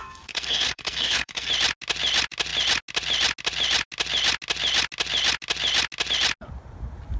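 A camera shutter firing over and over in quick succession, about two shots a second for some six seconds, then stopping abruptly. A low thump follows near the end.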